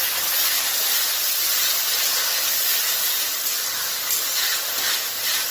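Onions with garlic, ginger and poppy-seed pastes sizzling steadily in hot oil in a metal kadai while being stirred with a metal spatula that scrapes the pan now and then.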